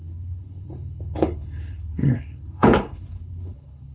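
A few short knocks and handling sounds as a small 1-72 tap and its tap wrench are withdrawn from a turnout's frog tab and put down, over a low steady hum. The loudest sound, near the end, comes with a spoken word.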